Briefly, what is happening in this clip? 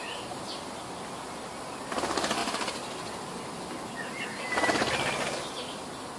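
A garden bird's wings flapping in three short flurries.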